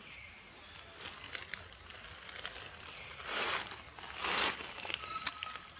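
Dry leaf litter rustling and crunching in two short bursts about a second apart, a little past the middle, with scattered faint crackles around them.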